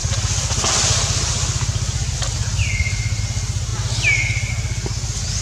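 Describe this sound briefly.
A low, steady engine throb runs throughout.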